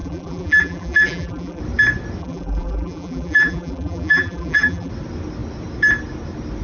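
Stratus time clock's touchscreen keypad beeping once for each key press as numbers are typed in. There are seven short, identical beeps at irregular intervals.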